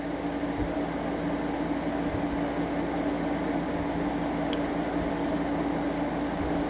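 Steady mechanical hum with a constant low tone, like a fan or small motor running.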